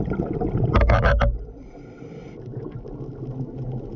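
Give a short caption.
Scuba regulator breathing heard underwater: a steady low bubbling rumble of exhaled air.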